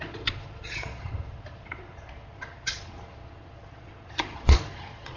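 Cardboard shaver box and its insert being handled: scattered rustles, taps and clicks, with a sharp knock near the end.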